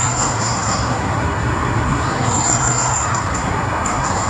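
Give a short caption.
Woodland birds singing.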